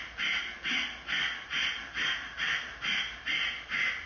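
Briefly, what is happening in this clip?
Kapalabhati breathing.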